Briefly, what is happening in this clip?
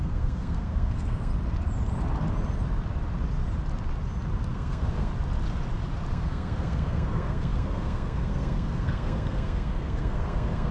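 Steady low rumble of wind on the microphone and wheels rolling over paving, with no distinct events.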